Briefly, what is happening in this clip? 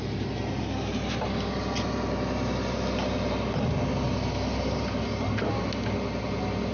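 Heavy machinery's diesel engine running steadily, a constant low drone with a few light knocks.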